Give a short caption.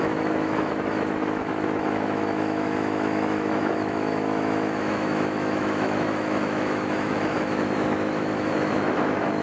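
Dual-sport motorcycle's engine running steadily while riding at a constant pace, over a steady rush of wind and road noise.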